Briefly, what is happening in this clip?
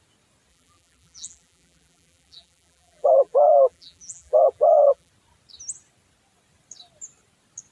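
Spotted dove cooing close by.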